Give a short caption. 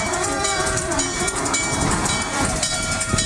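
Norfolk & Western J-class 4-8-4 steam locomotive 611 heard at close range: a repeated ringing at a steady pitch over the locomotive's noise.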